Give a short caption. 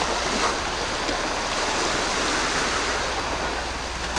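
Waves washing on a pebble beach.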